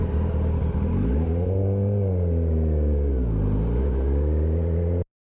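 Kawasaki ZX-10R's inline-four through an SC Project aftermarket exhaust, running loud. The revs climb, hold, drop back and rise again. The sound cuts off suddenly about five seconds in.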